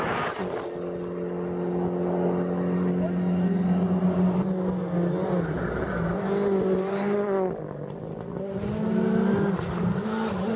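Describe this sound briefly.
Rally car engines on a gravel stage, revving hard and falling back again and again through gear changes and lifts, with the rush of a car passing close early on.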